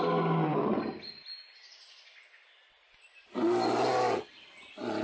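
A tiger roars loudly for about the first second and a half. Two shorter animal roars follow near the end.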